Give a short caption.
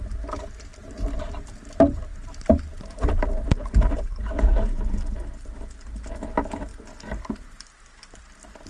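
Underwater: faint water noise.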